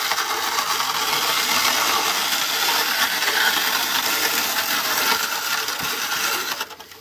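Hand-cranked plastic grinder of a 1993 Mattel McDonald's Hamburger Snack Maker toy crushing crispy rice cereal with peanut butter and chocolate drink mix into the 'meat patty' mixture. It makes a steady crunching, rattling grind that stops about six and a half seconds in.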